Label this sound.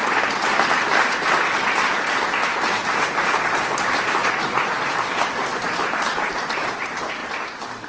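applause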